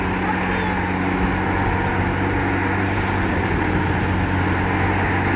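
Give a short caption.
Diesel engine of a Dynamic Tamping Express 09-3X railway track tamping machine running steadily as the machine moves slowly along the track.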